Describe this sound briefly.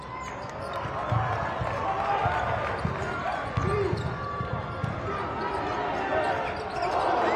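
A basketball being dribbled on a hardwood court in a large arena.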